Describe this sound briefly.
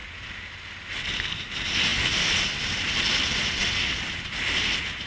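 Wind rushing over the microphone of an action camera on a moving motorcycle, with road and engine rumble beneath.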